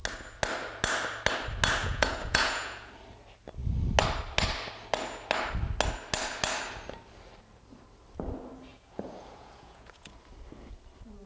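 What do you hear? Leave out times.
Farrier's hammer nailing a steel horseshoe onto a horse's hoof.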